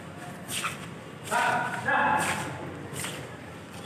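A person's voice in two short bursts of talk about halfway through, over shuffling footsteps on a stone floor.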